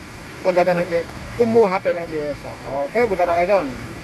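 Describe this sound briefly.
A man speaking over the steady idle of a Suzuki four-cylinder engine. The engine has been shaking and misfiring, which the mechanic puts down to a failing ignition coil.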